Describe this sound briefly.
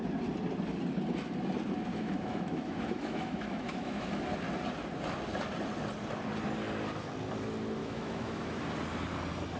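Milan trams running on street track, with wheel and rail rumble throughout.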